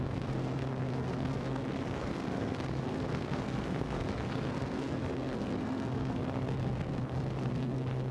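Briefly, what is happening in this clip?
Multirotor drone's electric motors and propellers humming steadily, close to the microphone.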